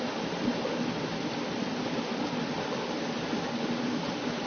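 Forest stream running, a steady rushing of water.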